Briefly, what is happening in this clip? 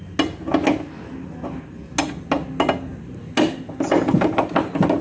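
A screwdriver clinking and scraping on the metal pins of a TV wall bracket.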